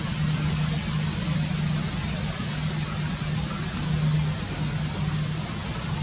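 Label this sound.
woodpecker chick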